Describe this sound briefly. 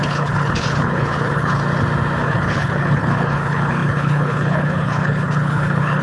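Truck-mounted crane's engine running steadily at a constant speed, with voices of people talking in the background.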